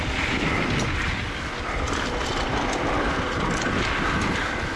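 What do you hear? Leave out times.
Wind rushing over the camera microphone and mountain-bike tyres rolling on a dry dirt trail during a fast descent, a steady loud noise.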